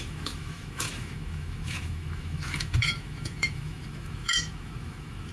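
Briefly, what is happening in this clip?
Scattered light clicks and taps of utensils and containers while slime is handled and mixed.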